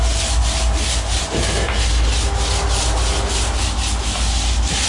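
Small paint roller worked back and forth over a floor, spreading wet epoxy primer: a quick, rhythmic rubbing swish, several strokes a second.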